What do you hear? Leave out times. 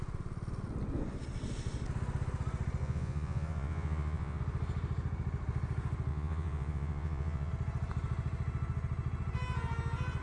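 Bajaj Dominar's single-cylinder engine idling steadily while the motorcycle is stopped.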